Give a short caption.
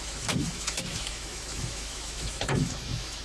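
Hailstones pelting a car's roof and windscreen from inside the car: a dense, irregular clatter of sharp clicks and heavier knocks over a steady low rumble.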